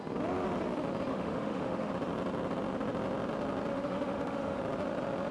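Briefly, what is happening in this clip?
Outboard racing hydroplanes running at speed: their high-pitched two-stroke outboard engines run flat out.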